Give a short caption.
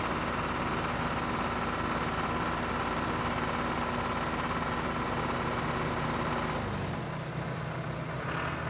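Tractor engine running steadily with an even throb.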